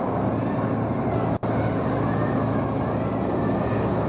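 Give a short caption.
Steady industrial machinery noise.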